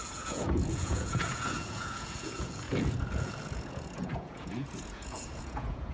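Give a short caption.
Fishing reel being worked under load from a big fish on a heavily bent rod: a steady mechanical whir with a few sharp ticks.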